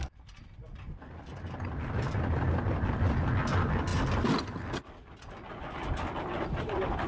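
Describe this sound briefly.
Belt-driven electric winch hoist running, its motor humming as it winds the wire rope to lift a load of bricks.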